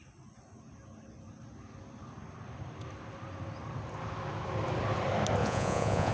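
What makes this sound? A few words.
rushing noise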